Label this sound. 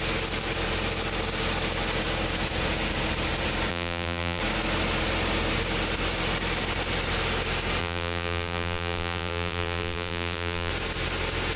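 arc welding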